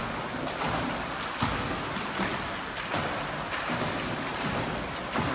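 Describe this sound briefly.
Water splashing from a swimmer's dolphin (butterfly) kick as he kicks along on a kickboard.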